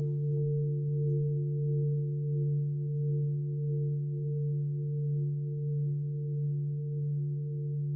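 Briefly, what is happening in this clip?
Large Japanese standing bells (bowl-shaped temple bells) ringing on with a deep, slowly pulsing hum.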